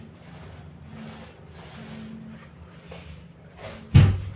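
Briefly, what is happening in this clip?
Paint roller on an extension pole being rolled up and down a wall: a rubbing swish that rises and falls with each stroke.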